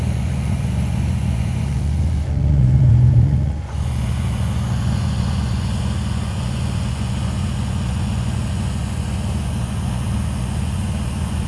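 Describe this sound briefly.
Jeep engine idling steadily while its exhaust is fed through a hose into an X-Jack exhaust-inflated airbag jack.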